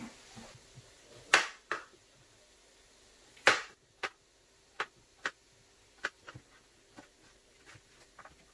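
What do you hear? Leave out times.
Chef's knife chopping spring onion, cucumber and red onion on a plastic chopping board.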